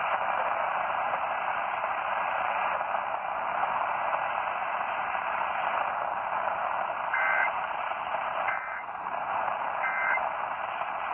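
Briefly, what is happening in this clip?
Portable AM radio tuned to 830 AM giving out a steady static hiss.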